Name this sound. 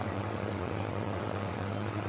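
hum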